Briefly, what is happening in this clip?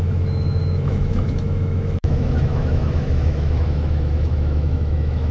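Truck's diesel engine and road noise droning steadily from inside the cab while driving.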